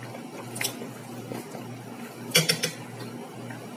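Near-quiet room with a faint steady low hum, broken by a light click and then, about two and a half seconds in, a short cluster of clinks as a metal fork is set down on a ceramic plate.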